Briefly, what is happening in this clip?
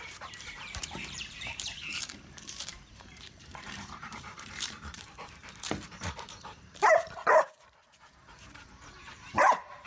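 A Rottweiler barking on a guard command.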